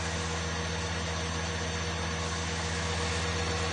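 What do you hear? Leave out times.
Four-spindle gun drilling machine running through a deep-hole drilling cycle.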